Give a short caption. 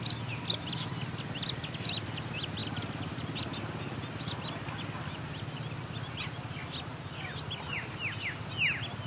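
Black-winged stilts calling.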